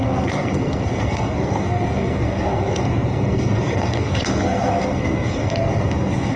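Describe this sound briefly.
Packaging being handled: a few short, sharp crinkles and taps as plastic bubble wrap and small cardboard product boxes are moved.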